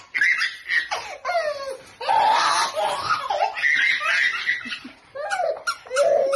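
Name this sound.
laughter, chimes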